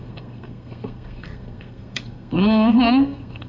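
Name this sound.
eating sounds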